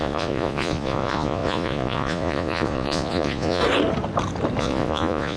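A person chewing pork large intestine, with wet smacking and clicking mouth sounds coming irregularly, several a second, and a longer wet sound about three and a half seconds in.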